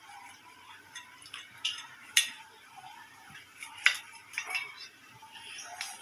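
Knife cutting an omelette on a glass plate, the blade clicking against the glass a few times, loudest about two and a half and four seconds in.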